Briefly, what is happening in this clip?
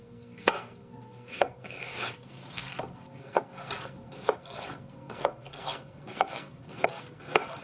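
Chef's knife slicing small cucumbers into sticks on a wooden cutting board.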